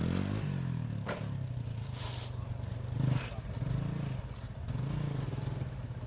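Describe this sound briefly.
TVS Apache motorcycle's single-cylinder engine running and revving up and down as it is ridden, with a few sharp knocks and clatters from the bike.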